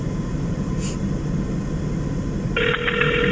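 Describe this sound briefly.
Outgoing phone call ringing unanswered.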